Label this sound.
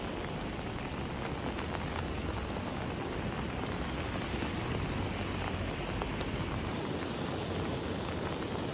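rain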